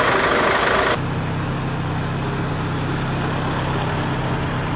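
A steady rushing noise that cuts off about a second in, replaced by the steady low hum of an idling engine.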